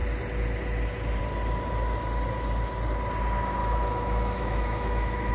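Diesel engines of a boom-type concrete pump truck and a ready-mix truck running steadily: a deep, even rumble with a constant high whine over it.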